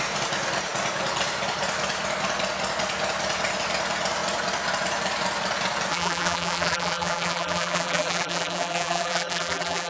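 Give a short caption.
A few clicks.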